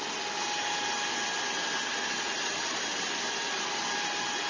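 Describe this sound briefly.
Electric hair clippers running steadily during a head shave, a continuous motor noise with a faint whine that wavers and fades in and out.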